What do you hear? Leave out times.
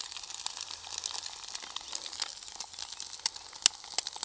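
Eggs frying in a pan on a camp stove: steady sizzling with many small crackles and pops.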